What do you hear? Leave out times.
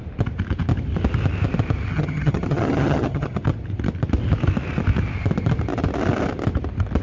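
Fireworks finale barrage: aerial shells and single shots firing and bursting continuously, a dense, unbroken run of bangs and crackling.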